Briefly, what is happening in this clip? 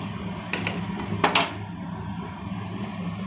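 Yogurt-thickened fish curry boiling in a black iron kadai over a steady low hum.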